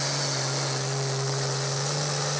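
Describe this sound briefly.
Heavy farm-class pulling tractor's diesel engine under full load, dragging the pulling sled.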